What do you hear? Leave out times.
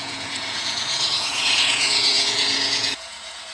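Model passenger train running past on the layout's track: a steady motor hum with rolling wheel noise that grows louder.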